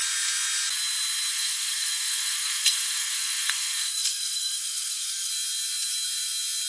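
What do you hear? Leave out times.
Steady whine of shop machinery running, with a few faint clicks.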